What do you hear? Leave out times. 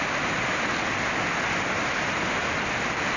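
Swift, turbulent river rapid rushing steadily, its white water churning over the rocks of the riverbed in an even, unbroken noise.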